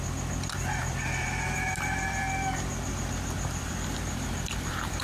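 A rooster crowing once, faintly, one drawn-out call of about two seconds, with a few light clicks of chopsticks against dishes.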